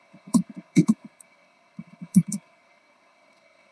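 Computer keyboard typing: a few short bursts of keystrokes as a command is typed in and entered.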